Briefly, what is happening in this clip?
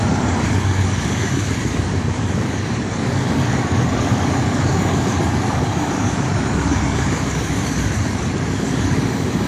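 Freight train tank cars rolling past close by: a steady, loud rumble and clatter of steel wheels on the rails.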